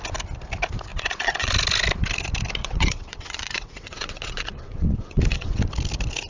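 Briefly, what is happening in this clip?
Hand scraper scraping caked grease and grime off an MGB gearbox casing in stretches, with several dull knocks in between.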